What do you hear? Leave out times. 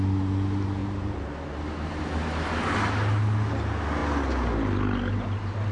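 Engines and exhausts of modified Volkswagen Golfs pulling away and driving past, the engine note stepping up and down.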